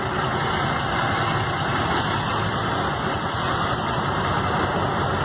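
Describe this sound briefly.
Kenworth T800 semi tractor's diesel engine idling steadily.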